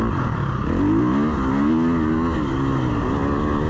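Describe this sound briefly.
KTM 350 SX-F motocross bike's single-cylinder four-stroke engine being ridden hard, its revs rising and falling several times as the throttle is opened and closed.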